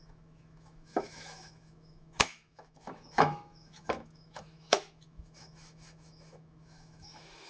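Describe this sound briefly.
A 2x4 knocked and slid against a SawStop jobsite table saw's fence and table, a run of sharp knocks, while the fence is set to the width of the piece.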